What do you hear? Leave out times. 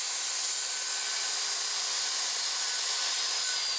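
Corded circular saw ripping lengthwise through a wooden board.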